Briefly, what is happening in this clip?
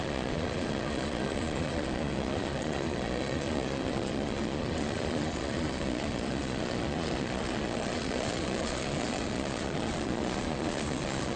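Freight cars of a mixed freight train rolling past close by: a steady rumble and rattle of steel wheels on the rails.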